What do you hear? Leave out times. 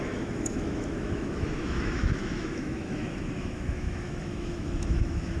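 A steady distant engine drone whose pitch sinks slowly, over low wind rumble on the microphone.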